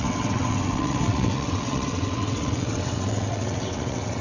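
Classic tractor's multi-cylinder engine idling steadily with an even firing beat.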